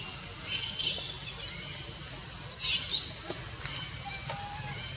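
Three short high-pitched animal calls, spaced about a second apart: the first rises, the second is held for about a second, the third is brief and sharp.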